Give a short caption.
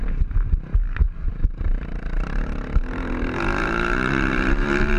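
Motocross dirt bike engine revving up and down as it is ridden hard, heard from the rider's helmet.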